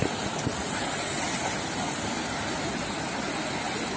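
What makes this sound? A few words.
waterfall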